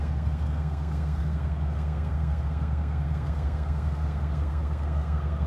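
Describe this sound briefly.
Large motor yacht's engines running at low speed as it moves slowly past close by.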